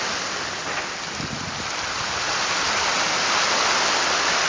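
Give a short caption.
Steady rushing wash of small waves breaking on the sand.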